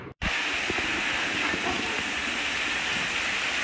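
A loud, steady rushing hiss that starts abruptly about half a second in, right after a brief cut to silence.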